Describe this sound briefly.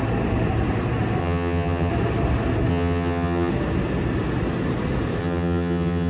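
Running noise inside a Yokohama Municipal Subway 3000S-series car with Mitsubishi IGBT-VVVF drive: a steady rumble of wheels on rail in a tunnel, with faint thin tones above it.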